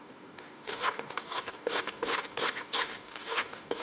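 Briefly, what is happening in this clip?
Stand mixer kneading stiff dough in a steel bowl.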